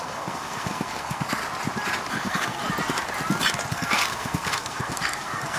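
Hoofbeats of a grey horse cantering on a sand arena surface: a steady rhythm of dull thuds, louder in the middle.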